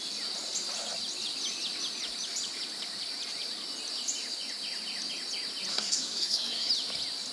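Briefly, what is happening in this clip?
A steady high-pitched drone of insects, with birds chirping and trilling now and then.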